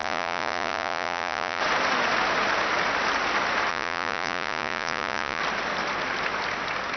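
Audience applauding steadily, fading slowly toward the end.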